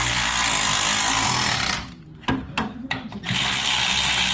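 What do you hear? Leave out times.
Cordless electric ratchet running a nut off a frame bolt.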